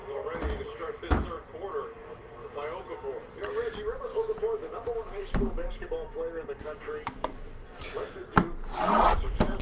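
A wrapped cardboard trading-card box being handled: a few soft knocks as it is picked up and set down, then a rubbing of a palm across its wrapped top near the end. A faint voice runs underneath.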